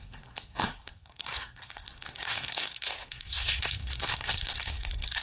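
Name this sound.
foil wrapper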